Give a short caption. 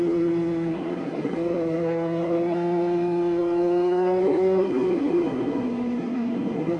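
BMW S1000RR's inline-four engine running at speed, its exhaust note rising and falling with the throttle and briefly breaking a few times.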